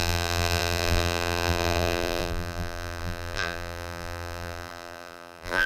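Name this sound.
wood lathe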